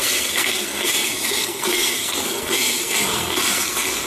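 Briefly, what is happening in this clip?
Milk squirting in quick, rhythmic spurts into a metal bucket as a buffalo is milked by hand.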